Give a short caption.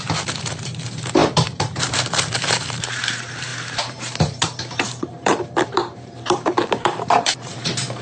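Hands working a clip-lock plastic food container, with the latches and lid clicking and snapping, and a plastic cereal bag crinkling. Dry cereal squares pour into the container in rustling, rattling rushes.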